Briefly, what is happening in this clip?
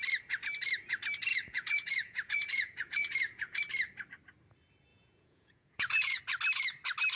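Female grey francolin calling.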